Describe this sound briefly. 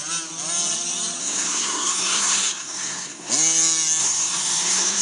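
Small two-stroke petrol engines of several 1/5-scale RC off-road cars revving up and down as they race, with overlapping engine notes rising and falling over each other.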